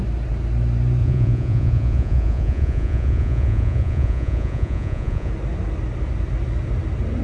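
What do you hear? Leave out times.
Steady low engine and road rumble heard inside a moving car on a snow-covered road.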